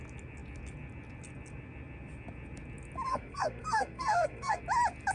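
Shiba Inu puppy whimpering: a quick string of about eight short, high-pitched whines, each falling in pitch, starting about three seconds in and lasting about two seconds.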